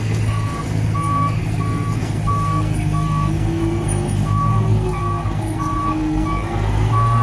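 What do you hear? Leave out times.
Heavy diesel engine of an earthmoving vehicle running steadily.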